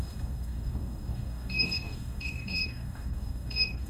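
Heat press control panel beeping as its buttons are pressed to raise the temperature, toward 375 °F. Five short, identical high beeps: one at the start, then four in a loose cluster from a little over a second in to near the end.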